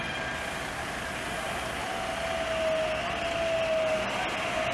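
Translohr rubber-tyred tram approaching, its electric drive giving a single whining tone that comes in about one and a half seconds in, grows louder and slowly falls in pitch. Steady street traffic noise runs underneath.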